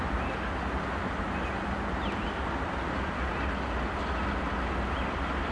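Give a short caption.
Diesel freight locomotives running as they move slowly through a rail yard: a steady low engine rumble.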